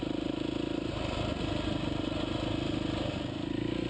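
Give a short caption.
Dirt bike engine running steadily under way, its pitch shifting up and down a little with the throttle, recorded from the bike itself.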